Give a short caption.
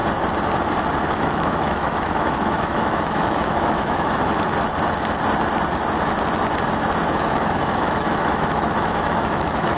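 Steady road noise inside a car at highway speed: tyres on the road and wind rushing past the cabin, unchanging throughout.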